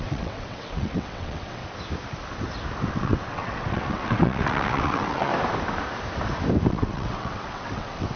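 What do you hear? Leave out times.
Wind buffeting the microphone in uneven gusts.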